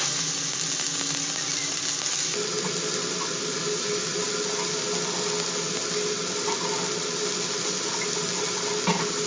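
Marinated chicken pieces shallow-frying in hot oil in a pan: a steady, even sizzle.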